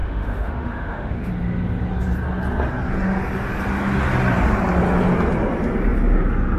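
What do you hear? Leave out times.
City street traffic with cars passing and a steady low rumble.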